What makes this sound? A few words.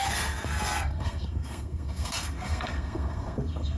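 bird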